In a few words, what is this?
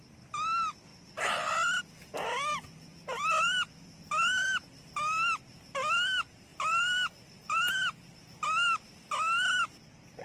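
ferret-badger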